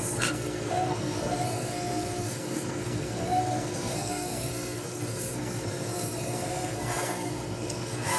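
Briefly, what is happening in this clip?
Lathe spinning a cast-resin pen blank while a hand-held turning tool cuts it: a steady motor hum under the continuous scraping hiss of the tool peeling off ribbons of resin, with brief higher tones now and then.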